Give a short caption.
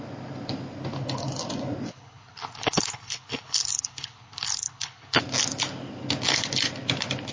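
Plastic film wrapper being peeled and torn off a Zuru Mini Brands capsule ball.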